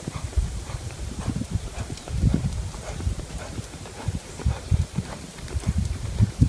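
Horse's hooves thudding on the ground: irregular, dull low thuds, several a second, as a horse works through cutting and reining manoeuvres.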